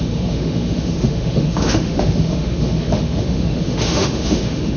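A husky puppy nosing through shredded cardboard, making a few short scratchy rustles; the loudest comes about four seconds in.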